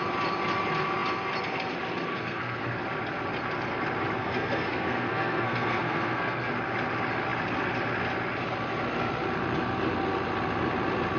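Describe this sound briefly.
Tractor diesel engine running steadily under load, heard up close from the driver's seat, driving a rear-mounted rotavator whose blades churn through the grass with a continuous clatter.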